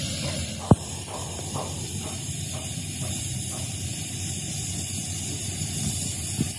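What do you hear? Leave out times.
Oxy-fuel cutting torch hissing steadily as its flame cuts through a steel channel section, throwing sparks.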